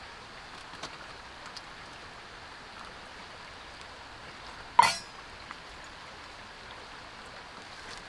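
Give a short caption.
Steady rain falling.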